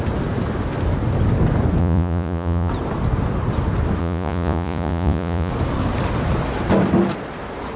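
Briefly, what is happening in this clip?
Mountain bike ridden at race pace, heard from a camera on the bike: wind buffeting the microphone over tyre noise.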